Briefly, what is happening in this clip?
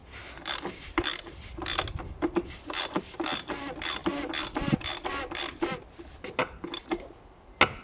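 Socket ratchet clicking in quick, uneven runs as it is swung back and forth, tightening the oil filter housing cap on top of the engine.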